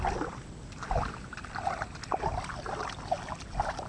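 Water sloshing and splashing in a flooded rice paddy, with a couple of low thuds near the start and about a second in. Irregular short chirping calls run through it in the background.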